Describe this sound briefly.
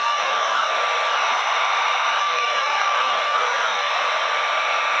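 Handheld electric heat gun running steadily, its fan rush carrying a thin steady whine, blowing hot air to soften vinyl wrap film so it conforms.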